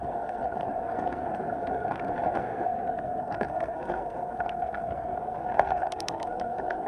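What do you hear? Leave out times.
Mountain bike riding along a dirt trail: a steady buzzing hum from the moving bike.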